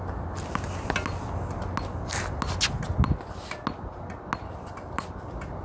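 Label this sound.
tennis ball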